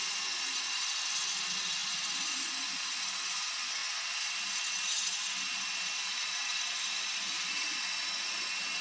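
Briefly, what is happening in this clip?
Cordless Worx drill spinning a sharpening stone against the steel edge of a lawnmower blade: a steady motor whine over the grinding of stone on metal.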